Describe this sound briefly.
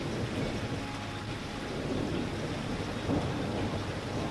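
Steady, dense rain falling, its sound heaviest in the deep range, gently swelling and easing.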